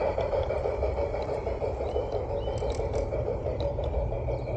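G-scale model train coaches rolling along the garden railway track close by: a steady rumble of wheels on rails that slowly eases as the cars pass.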